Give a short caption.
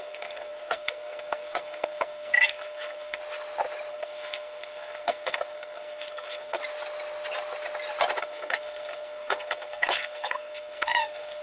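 Scattered knocks, clicks, scrapes and short squeaks as an under-counter refrigerator is handled and pushed into its cabinet opening.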